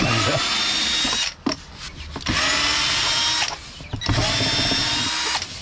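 Cordless drill-driver running in three short bursts on screws, each burst spinning up with a rising whine and then holding steady.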